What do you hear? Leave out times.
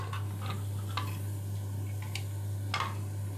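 Plastic parts of a Geberit concealed-cistern fill valve (ball cock) and its float being handled, making scattered clicks and knocks against a ceramic wash basin.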